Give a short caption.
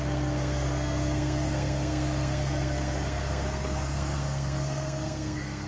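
Diesel engines of a CAT 305.5E2 mini excavator and a dump truck running steadily.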